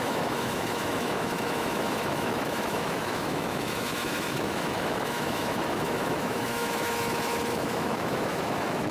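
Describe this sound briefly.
DLE-222 four-cylinder two-stroke gasoline engine running at high power on a thrust test stand, spinning its propeller. It is very loud and steady throughout.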